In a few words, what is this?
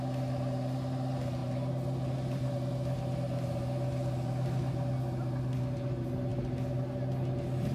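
car engine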